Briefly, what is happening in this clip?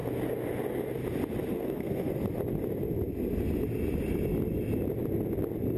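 BMW K1600GT's inline six-cylinder engine running at road speed under rushing wind on the microphone, the wind noise the loudest part.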